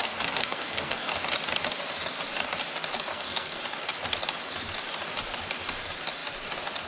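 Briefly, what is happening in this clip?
HO scale model freight train, double-headed EF66 and EH200 electric locomotives pulling Koki 104 container wagons, running on KATO Unitrack: a steady hiss of wheels and motors with fine rapid clicking over the rail joints.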